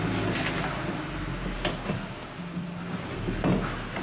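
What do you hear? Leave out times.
Rear brake drum of a VAZ-2110 being worked onto the hub over the brake shoes by hand: scattered metallic knocks and scraping rubs as it is pushed and turned into place, over a steady low hum.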